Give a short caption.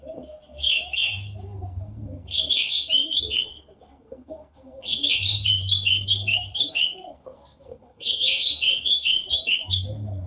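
Javan bush lark singing.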